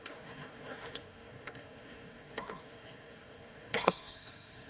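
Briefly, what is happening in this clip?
Small parts being handled by hand: faint, scattered clicks and taps.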